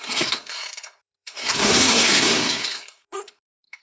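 Gas string trimmer being pull-started: a short tug on the recoil starter cord, then a longer, louder pull about one and a half seconds in, and a brief tug near the end.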